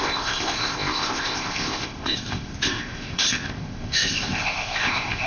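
A steel spoon clinking and scraping against a steel bowl as fried badusha are dipped in sugar syrup, with faint liquid sounds. Faint, with about five short scrapes and knocks from about one and a half seconds in.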